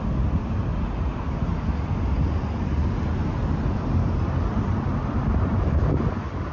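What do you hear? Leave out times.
Road traffic on the street alongside: a steady low rumble of passing cars.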